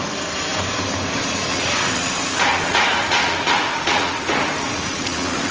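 Airport luggage stretch-film wrapping machine running, with a steady low motor hum. About halfway through, a run of regular knocks sets in, two or three a second.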